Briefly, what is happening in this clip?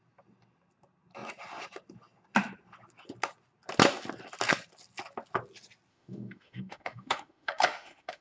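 Plastic shrink wrap being torn off a sealed trading-card box by hand and the box opened, in irregular crinkles, crackles and rips.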